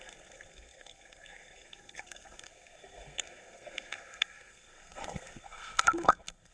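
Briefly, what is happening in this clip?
Water gurgling around a GoPro Hero3 held underwater in its waterproof housing, muffled, with scattered clicks and knocks.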